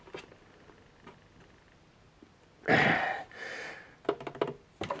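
A person's breath: a short hiss about two and a half seconds in, then a softer one, followed by a few light clicks.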